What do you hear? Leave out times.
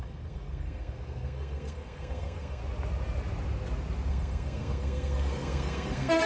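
Rubber squeaky toy ball squeezed, giving short honk-like squeaks.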